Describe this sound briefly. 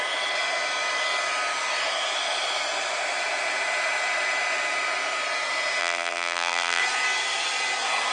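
Drew Barrymore flower hair dryer running steadily on low, a continuous rush of air with a steady whine.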